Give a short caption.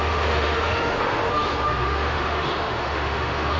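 Forestry harvester working: a steady engine drone that swells and eases.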